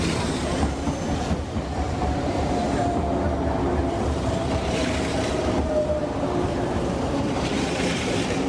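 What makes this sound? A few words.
train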